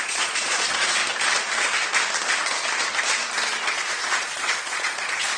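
Audience applauding: many hands clapping at once in a dense, steady patter.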